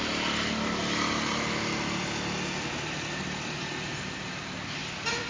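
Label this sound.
vehicle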